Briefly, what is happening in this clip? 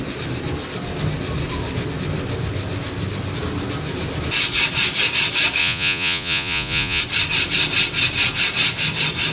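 Hand sanding with sandpaper on the rusty metal frame of an old clock.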